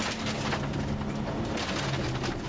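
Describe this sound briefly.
Volvo 242 rally car heard from inside the cabin, driven hard on a gravel stage: the engine revs rise and fall again and again through gear changes, while gravel crunches and stones clatter against the underbody.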